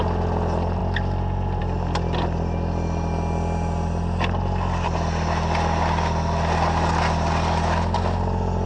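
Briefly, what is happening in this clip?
Takeuchi TB014 mini excavator's diesel engine running steadily, with the bucket scraping and clattering through gravel and mud several times.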